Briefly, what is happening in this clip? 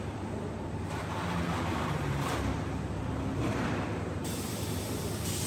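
Corrugated roofing-sheet roll-forming line running: a steady machine hum with several short, louder rushing surges spread through the span.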